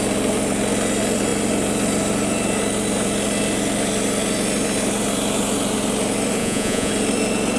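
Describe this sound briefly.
Woodland Mills HM126 portable bandsaw mill's gas engine running steadily under load as the band blade cuts along a weathered white oak slab.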